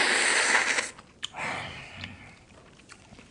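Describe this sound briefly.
Close-up eating of raw lobster tail: biting and chewing.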